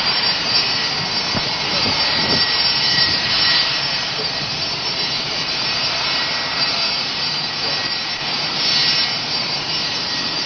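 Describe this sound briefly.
Boeing 737-600's CFM56 jet engines whining loudly as the airliner passes close on landing approach.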